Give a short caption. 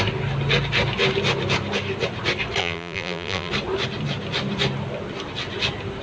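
Strawberries rubbed across a small plastic hand grater.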